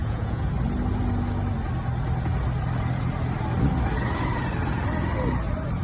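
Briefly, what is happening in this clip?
Motor-vehicle engines running in slow, dense road traffic, heard from a motorcycle in the traffic: a steady, loud low rumble of engines.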